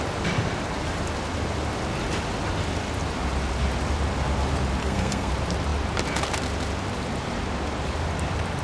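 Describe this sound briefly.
Steady rushing and bubbling of water in aerated live-seafood tanks, with a low hum underneath and a few sharp clicks and knocks as the net works in the tank.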